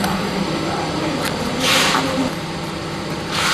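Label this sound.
spray gun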